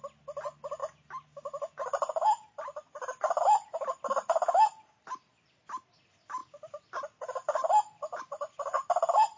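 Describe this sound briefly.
White-breasted waterhen calling.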